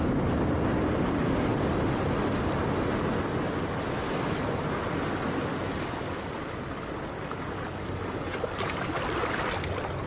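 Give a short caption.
Ocean surf: waves washing in.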